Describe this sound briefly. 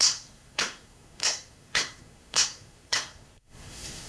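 Short recordings of running water in a bathroom, cut one after another.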